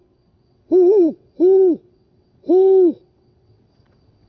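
A man imitating a great horned owl's hooting to call an owl in: four deep hoots. The first comes right at the start, then two close together about a second in, the first of those wavering slightly, and a longer last hoot about three seconds in.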